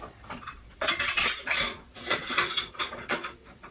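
Irregular metallic clinks and knocks of a steel IKEA Råskog cart's basket and side frames being handled and fitted together, busiest from about a second in.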